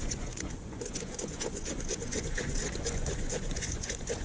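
A knife scraping the scales off a whole black-bellied rosefish in rapid, repeated strokes. The strokes thin out in the middle and pick up again near the end.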